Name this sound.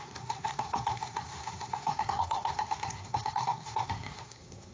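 frying pan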